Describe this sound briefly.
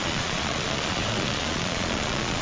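Steady rushing of a small tiered waterfall, water spilling over layered rock ledges.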